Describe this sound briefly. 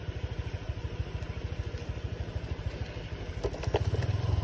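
Small motor scooter engine running under the rider, pulling along steadily with its pitch rising and falling for most of the time.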